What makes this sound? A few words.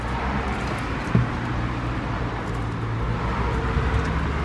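ambient noise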